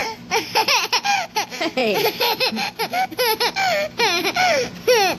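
Toddler laughing: a long run of short, high-pitched giggles.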